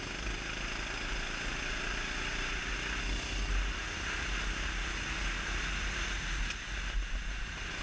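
A Sodi RT8 rental kart's 390cc single-cylinder four-stroke engine running hard on a flying lap. A steady rush of wind buffets the onboard camera's microphone over it.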